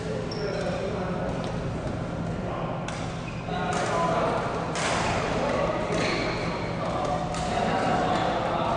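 Badminton rally on an indoor court: a few sharp racket hits on the shuttlecock, about two seconds apart in the second half, with players' footfalls and a steady low hum in the hall.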